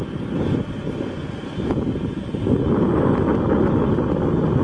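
Turbofan engines of a taxiing Embraer E-Jet airliner: a steady low rumble with a faint high whine in the first half, growing louder about three seconds in.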